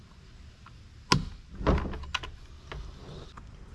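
Plastic snap-on air cleaner cover being pressed onto a Ryobi gas string trimmer: one sharp plastic snap about a second in, then a duller knock and a few lighter clicks as it seats.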